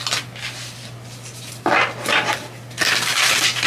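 A deck of cards being shuffled by hand: a few light clicks, then a short burst of the cards rubbing and slapping together about two seconds in, and a longer, louder burst near the end.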